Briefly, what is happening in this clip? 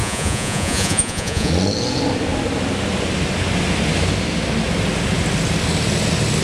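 Classic sports cars drive past one after another with their engines running. The engine pitch rises and falls as each car revs and goes by, over a steady rumble of traffic.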